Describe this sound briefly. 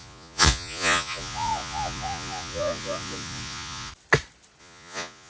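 Hand tool chopping wood.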